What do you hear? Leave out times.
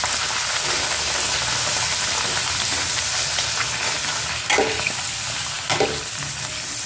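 Bhatura dough deep-frying in hot oil in a kadai: a steady sizzle and crackle of bubbling oil, with a few sharp clicks.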